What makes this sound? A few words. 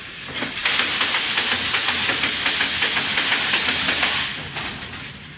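nailing machine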